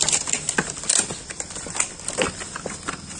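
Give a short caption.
Irregular crinkling and rustling of paper and latex gloves being pulled on and handled, with scattered sharp clicks and snaps.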